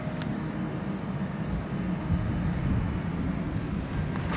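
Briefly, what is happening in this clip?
Engine and road noise inside a moving car.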